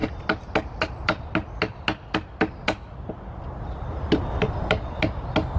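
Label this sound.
axe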